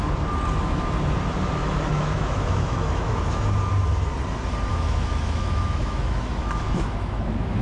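Steady low rumble of outdoor background noise with a faint, steady high tone over it and a couple of small clicks.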